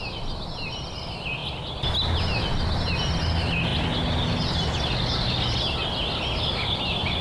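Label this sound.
birds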